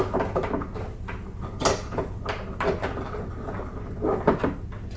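Handling noise: a few light knocks and clicks at uneven intervals, the sharpest right at the start and another about two seconds in.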